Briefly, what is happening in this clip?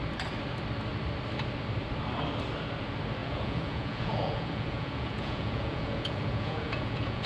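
Light clicks and handling noises from hands fitting the intake pipe's coupler and clamp onto a throttle body, over a steady shop hum.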